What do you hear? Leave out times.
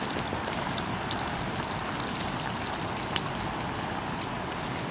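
Steady rushing of a mountain stream, with scattered sharp crackles from a wood campfire.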